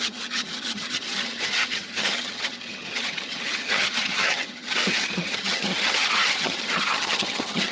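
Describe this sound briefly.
Paper towel rubbing and wiping a brass combination-lock wheel clean, a continuous scratchy rustle made of many short irregular strokes.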